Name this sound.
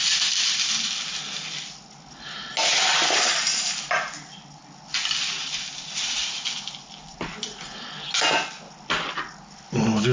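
soil pouring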